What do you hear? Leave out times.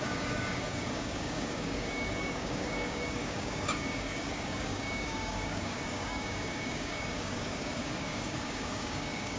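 A 5-axis CNC woodworking machine's spindle running with a steady high whine while drilling holes into a curved wooden workpiece, over a loud hiss.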